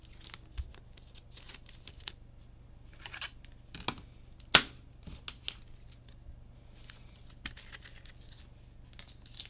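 Trading cards being slid into plastic sleeves and rigid plastic top loaders, with scattered rustles of plastic and light clicks and taps on the table; the sharpest click comes about four and a half seconds in.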